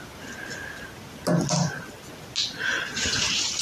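Mostly near silence while fabric is handled, with two faint clicks about halfway through and a soft rustle of fabric being turned over and smoothed by hand near the end.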